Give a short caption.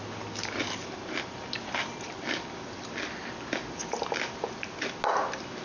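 Eating sounds from ice cream with crunchy toppings: chewing and mouth sounds, with a metal spoon scraping and clicking in a plastic bowl.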